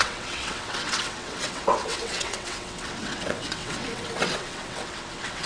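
Nylon seat belt webbing being worked by hand through a metal belt adjuster: faint rustling and sliding of the strap with scattered light clicks and taps.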